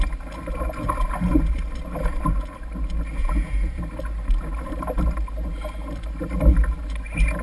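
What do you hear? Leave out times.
Water rushing and slapping along a kayak's hull as the boat is pulled through the chop by a hooked tarpon, with wind rumbling on the microphone.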